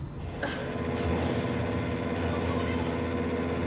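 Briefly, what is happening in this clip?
Microwave oven heating a cup of instant noodles.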